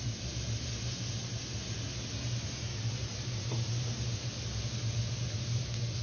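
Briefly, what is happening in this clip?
Seafood frying on a hot teppanyaki griddle.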